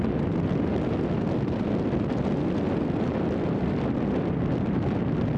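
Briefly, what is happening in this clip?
Wind buffeting the microphone: a steady, dense rumbling noise.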